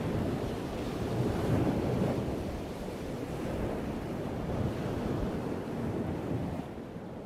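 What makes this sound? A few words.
wind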